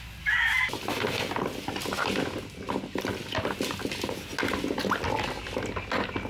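Wooden stick stirring large blocks of ice in coconut water in a plastic basin: irregular knocks and clatter of ice and stick against each other and the basin, with the water sloshing. A chicken calls briefly about half a second in.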